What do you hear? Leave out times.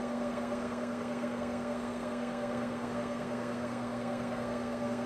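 Sharp Carousel microwave oven running with a CD burning inside: a steady hum from the oven.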